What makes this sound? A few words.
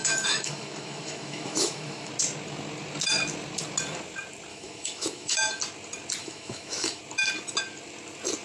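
spoon and bowl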